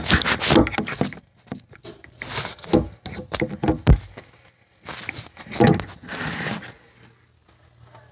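Rustling, bumps and knocks of someone shifting about in a cramped closet, with sharp thuds about three and four seconds in.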